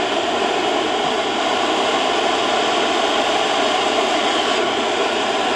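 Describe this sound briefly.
Large gold cylinder fountain firework burning with a steady, even hiss of spraying sparks.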